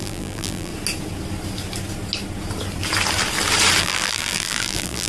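Paper burger wrapper crumpled by hand into a ball: a rustling crinkle for about two seconds midway, after a few small clicks.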